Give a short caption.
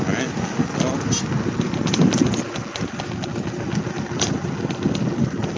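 Riding an MTRides SKRT electric scooter along a concrete sidewalk: steady wind and tyre noise with scattered clicks over the sidewalk joints, a faint steady hum, and road traffic alongside.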